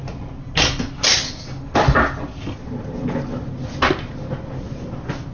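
Handling of trading cards and card-box packaging: four light knocks with some rustle, spread over a few seconds, with fainter ticks between.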